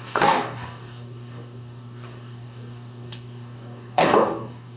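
Two short clunks, about half a second in and again about four seconds in, as the speed and feed levers on a Kingston HQ1000 lathe headstock are shifted during setup, over a steady low hum.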